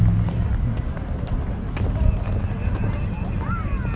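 Footsteps on stone paving at a walking pace, a soft click about every half second, over a low steady rumble.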